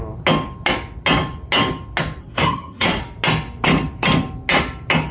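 A hammer strikes the end of a Kia front CV axle with its nut left on, in a steady run of about fourteen blows, roughly two and a half a second. Each blow carries a short metallic ring. The blows are driving the seized axle splines inward through the wheel hub.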